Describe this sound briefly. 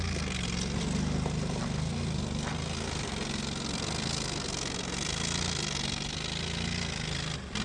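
Argo Avenger amphibious ATV's engine running steadily as the tracked vehicle crawls through shallow water and up a dirt bank.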